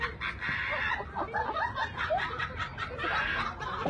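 High-pitched laughter: a rapid run of short giggling bursts.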